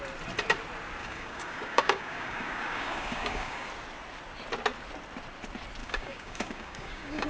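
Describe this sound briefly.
A hand-pulled rickshaw rolling along the street, with irregular knocks and rattles from the cart and running footsteps, over a steady rumble of wind on the microphone.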